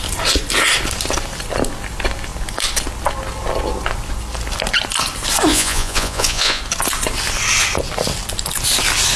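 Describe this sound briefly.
Close-miked eating sounds: a person biting into and chewing a soft pastry, many small wet mouth clicks and smacks.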